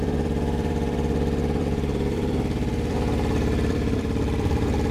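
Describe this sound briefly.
Carbureted sport motorcycle engine running steadily near idle on freshly retuned carburetors, with slight rises and dips in pitch as the bike is eased along at low speed.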